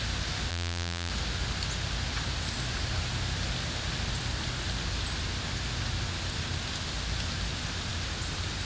Soundscapes > Nature
Autumn woods soundscape Mix Two November 7 2025
While the sights of autumn here in Illinois are becoming very vivid, with the oranges, and yellows, golds and reds filling the woods, the sounds of autumn - on the other hand - are way more subtle. Delicate. This is a recording featuring the soft, steady sifting sound of wind blowing through the trees. A few notes: #1:18 the soft sound of a dry leaf falling to the forest floor #2:08---2:18 a collection of several colorful leaves gently falling to their final resting place on the soft forest floor #2:20---2:26 More leaves falling to the colorful forest floor #2:26 A very heavy twig falls to the forest floor.